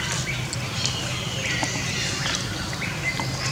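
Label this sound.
animal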